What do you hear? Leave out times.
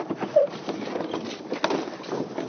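A summer toboggan sled running down a fiberglass trough run: a steady rushing rumble with frequent clicks and knocks from the sled in the channel.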